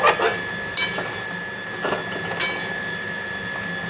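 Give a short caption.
A metal spatula clinking and scraping against a metal kadai while stirring a thick curry.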